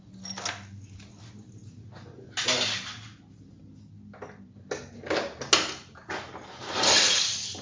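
Scattered metal clinks and knocks of hand tools and exhaust parts being handled, with two longer scraping rasps, the louder one near the end. The engine is not running.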